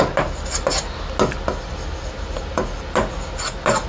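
A pen tapping and scraping on a whiteboard screen while writing, a string of irregular short clicks about a dozen strong.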